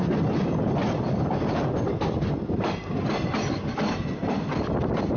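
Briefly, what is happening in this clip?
Passenger train coach wheels clattering over rail joints and points, a rapid irregular run of sharp clicks over a steady running rumble, heard from the open side of a coach as the express pulls out of the station.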